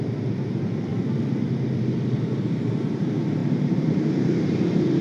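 Motorcycle engine running steadily under way, mixed with road and wind rumble, growing a little louder towards the end.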